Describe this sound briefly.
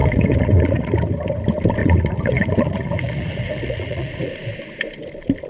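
Scuba diver's open-circuit regulator breathing underwater: about five long bursts of exhaled bubbles gurgling past the microphone, with quieter inhalations between them in a slow, even rhythm.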